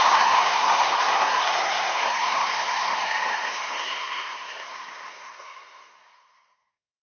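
Audience applauding and cheering, with a brief whistle about four seconds in. The applause fades steadily away over about seven seconds.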